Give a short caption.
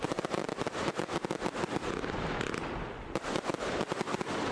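Three Röder Gold Monster firework batteries firing at once.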